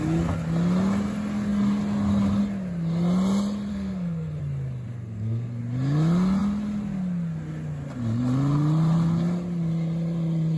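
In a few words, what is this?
4x4 engine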